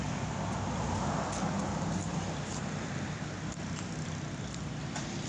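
Road traffic noise: a steady wash of passing cars over a low rumble, with one car swelling past about half a second in. A short knock near the end.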